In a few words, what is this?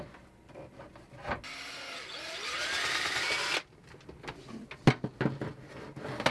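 power drill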